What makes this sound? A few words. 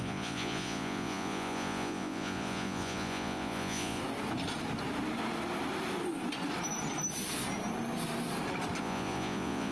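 garbage truck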